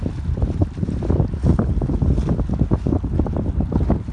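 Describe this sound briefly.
Strong wind buffeting the microphone: a loud, uneven, gusting rumble.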